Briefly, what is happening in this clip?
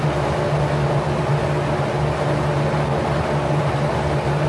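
Packard 99319 single-speed 1/5 hp motor running steadily at 1050 rpm, driving a 20-inch four-blade LAU propeller with 27° pitch: a steady rush of moving air over an even motor hum.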